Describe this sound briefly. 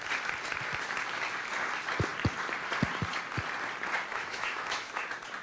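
Audience applauding.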